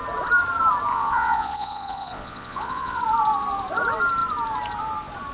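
Black-backed jackals howling in chorus: several overlapping wailing calls, each rising briefly and then sliding down in pitch. Behind them runs a steady high pulsing trill, which is briefly louder about one and a half seconds in.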